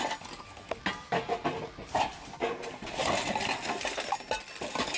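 Rummaging through junk in a dumpster: irregular clanks, knocks and clinks of objects being shifted and dropped, among rustling of bags and cardboard.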